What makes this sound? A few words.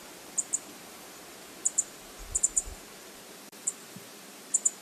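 river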